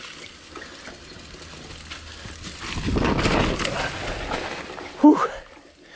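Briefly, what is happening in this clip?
Mountain bike rolling down a dry leaf-covered dirt trail: tyres rushing over leaves and dirt with the bike's mechanical rattle.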